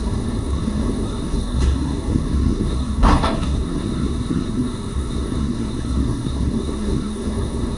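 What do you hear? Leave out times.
Inside the cab of an NS SGMM Sprinter electric train.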